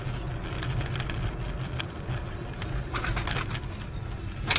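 Dashcam audio from inside a moving car: steady road rumble, then a car crash close ahead, with scattered clattering about three seconds in and a sudden loud crunching burst near the end.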